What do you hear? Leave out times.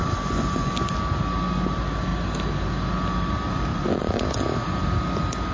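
Stationary passenger trains at a station platform, a Class 755 unit among them, giving a steady hum with high-pitched whining tones. A few sharp clicks and knocks cut through it.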